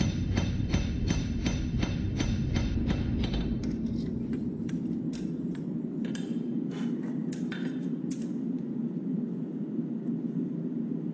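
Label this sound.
hammer on anvil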